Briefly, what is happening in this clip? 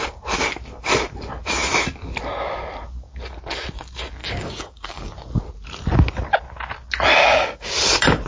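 Close-miked slurping and chewing of spicy stir-fried instant noodles, with many small wet mouth clicks and lip smacks and louder slurps and breaths.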